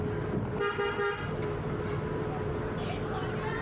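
Car running in traffic, heard from inside the cabin as a steady engine and road rumble, with a short vehicle horn toot about a second in.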